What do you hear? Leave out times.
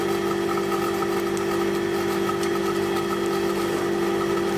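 Coal forge running under forced air: a steady electric-blower hum with rushing air and fire, unchanging throughout.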